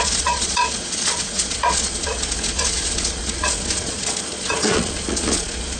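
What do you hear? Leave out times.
An egg-and-rice omelette sizzling in a nonstick frying pan over high heat as its outside is seared firm.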